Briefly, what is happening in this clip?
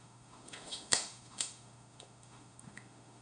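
Cooked snow crab leg shells being cracked and pulled apart by hand.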